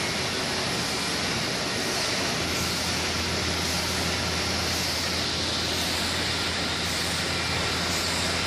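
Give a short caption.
Toilet paper and kitchen towel converting line running: a loud, steady machine noise with a low hum underneath.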